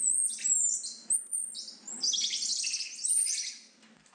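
Squirrel monkeys in a travel crate giving rapid, high-pitched chirps and squeaks, many short calls overlapping in quick succession, dying away near the end.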